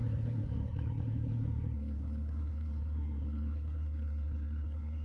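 Can-Am Maverick X3's turbocharged three-cylinder engine idling steadily through an Evolution Powersports full exhaust.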